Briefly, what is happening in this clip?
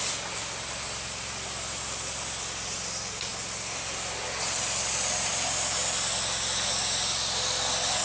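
High-pressure hydrojetter (about 4,000 PSI, 12 gallons a minute) hissing as its nozzle sprays water through a drain pipe.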